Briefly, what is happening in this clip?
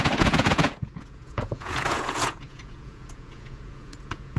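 Handling noise in irregular bursts: a plastic storage tub and its lid knocking and clattering, a rolled puzzle mat rubbing, and a plastic zip bag crinkling, with sharp clicks and rustles.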